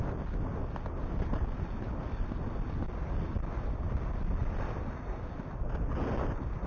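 Loud, steady wind buffeting a helmet-mounted camera microphone, with a brief dip in level about five and a half seconds in.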